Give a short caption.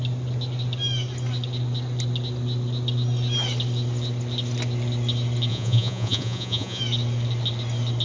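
Frogs calling: a rapid, high pulsing trill that keeps going on and off.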